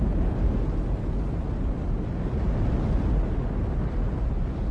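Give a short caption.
NASA Space Launch System rocket lifting off: its four RS-25 engines and two solid rocket boosters make a loud, steady roar with a deep rumble.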